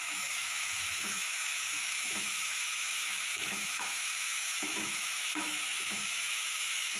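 Chopped onions and tomatoes sizzling in hot oil in a steel pan, with a spoon scraping across the pan as they are stirred, about two strokes a second.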